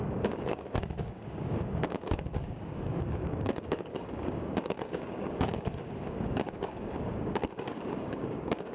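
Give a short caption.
Aerial fireworks shells bursting in rapid succession: a dense, unbroken barrage of loud bangs over a continuous low rumble.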